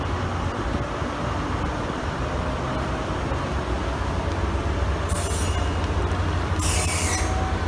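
Tri-Rail Brookville BL36PH diesel locomotive pulling a commuter train away from the station, its engine running with a steady low rumble. Brief bursts of hiss come about halfway through and again near the end.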